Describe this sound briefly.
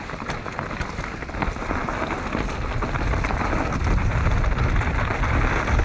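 Mountain bike descending rough forest singletrack, heard from a chest-mounted camera: tyres rolling and crunching over stones, dirt and roots, with the chain and bike rattling at every bump.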